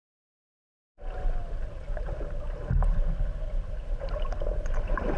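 Dead silence for about a second and a half, then a steady rumble with water noise and small clicks, with a single sharp knock about two and a half seconds in.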